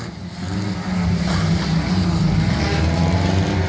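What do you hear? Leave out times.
Several race cars' engines running hard and revving as the cars are driven around the track in reverse, their pitch rising and falling as they pass.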